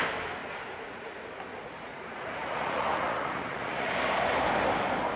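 A broad rushing noise that swells and fades twice, about five seconds apart, over a steady low hum.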